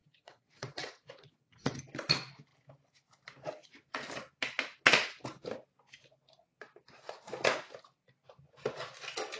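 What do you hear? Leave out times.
Hands opening an Upper Deck The Cup hockey card box. Its cardboard packaging rustles and scrapes in short irregular bursts, with knocks as the box and its metal tin are handled and set down.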